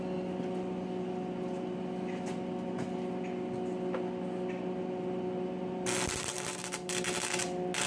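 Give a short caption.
Stick welding with 6011 rods on an AC stick welder at 90 amps, tacking rusty steel pipe. Two short clicks of the rod being struck come early.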